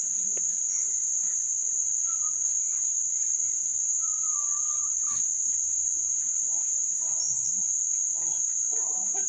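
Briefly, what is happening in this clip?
Steady, high-pitched drone of insects, one unbroken tone held at the same pitch.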